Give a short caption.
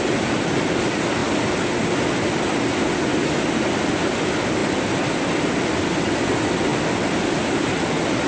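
Steady rushing water of a small waterfall tumbling over rocks into a fast-flowing stream.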